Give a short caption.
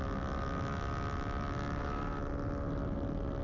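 Small motorcycle engine running at steady, even revs while cruising on a highway, its note holding almost constant pitch. Wind rushes over the microphone underneath it.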